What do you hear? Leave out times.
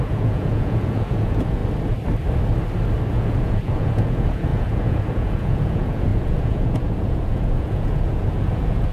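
Car driving on a snow-covered road, heard from inside the cabin: a steady low rumble of engine and tyre noise.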